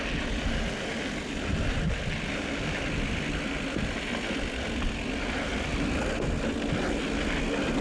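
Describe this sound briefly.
Mountain bike descending a dirt trail: tyres rolling over dirt and rock and wind rushing over the mic, with a few knocks and rattles from the bike.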